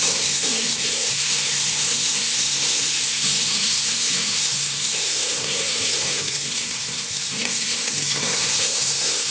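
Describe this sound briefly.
Pork neck steaks sizzling as they fry on a hot ridged grill pan: a steady, crackling hiss.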